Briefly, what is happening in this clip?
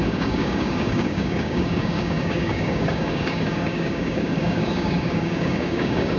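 Grain train's freight cars rolling past on the rails: a steady, unbroken rumble of wheels with a constant hum and some clickety-clack.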